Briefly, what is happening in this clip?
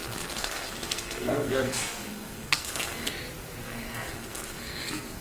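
Paper nugget bags and wrappers crinkling and rustling in short bursts as hands dig into them, over steady restaurant background noise with faint murmuring voices.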